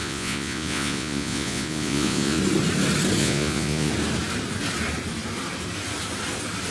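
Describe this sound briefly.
Norfolk Southern freight cars, open-top coal hoppers, rolling past with a steady rumble of steel wheels on rail.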